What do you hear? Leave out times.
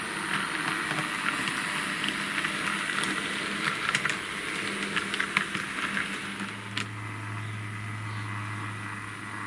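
H0-scale model trams running on their track.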